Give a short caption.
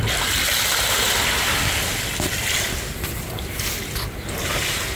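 Water sloshing and trickling in a galvanized stock-tank pool as a tiger moves about in it among floating blocks of ice.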